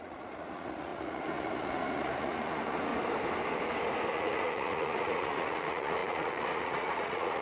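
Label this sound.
train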